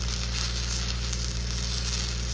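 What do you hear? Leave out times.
Stick-welding arc of a 1/8-inch 6010 cellulose rod, crackling and sizzling steadily as it fills gaps in the plate, over the steady low hum of an engine-driven welder running underneath.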